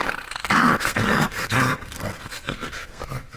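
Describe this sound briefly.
English cocker spaniel snoring in its sleep.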